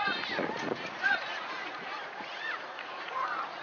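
High-pitched voices of young players and spectators shouting and calling out across a soccer field. Several voices overlap, in short cries that keep rising and falling.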